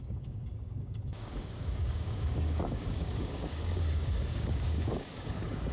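Strong gusty wind buffeting the microphone, a heavy low rumble that rises and falls; for about the first second and a half there is a steadier car road noise instead.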